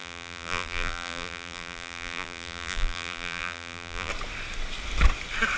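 Whitewater rushing around an inflatable raft, with sharp paddle splashes and knocks every second or two and low rumbles of wind on the microphone.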